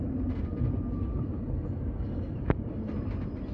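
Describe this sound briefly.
Interior of a KTM-23 tram car on the move: a steady low rumble of the running tram.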